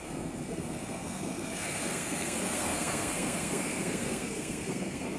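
Ocean surf breaking and washing in, with wind buffeting the microphone; the hiss of the surf grows louder about one and a half seconds in.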